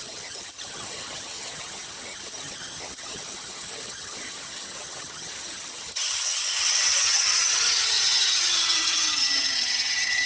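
Electric angle grinder grinding down a flux-core weld on a steel body panel. The grinding turns much louder and harsher about five and a half seconds in as the disc bites into the weld, with a falling tone under the noise.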